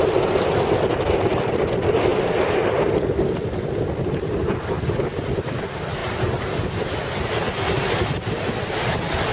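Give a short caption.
Steady rushing of churning whitewater in an artificial slalom channel, with wind buffeting the microphone.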